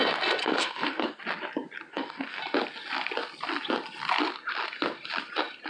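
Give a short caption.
Close-up crunching and crackling of a burnt baked cornstarch brick as pieces are broken apart by hand and chewed, a dense run of irregular crisp clicks.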